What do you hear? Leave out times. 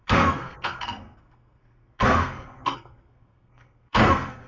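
A 4-pound sledge hammer striking a steel throwing knife clamped in a bench vise.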